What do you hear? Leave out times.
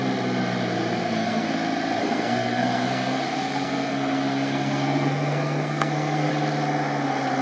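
Off-road 4x4's engine revving up and down over and over.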